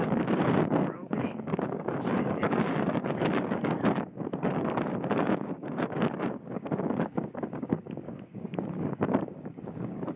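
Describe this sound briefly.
Wind buffeting a phone's microphone: a loud, gusty rumble that surges and dips every moment.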